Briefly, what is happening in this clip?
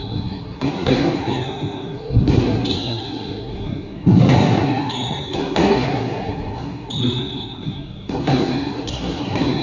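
Squash rally: the ball knocking sharply off racquets and the court walls at irregular intervals, with heavy footfalls and short high squeaks of shoes on the wooden court floor.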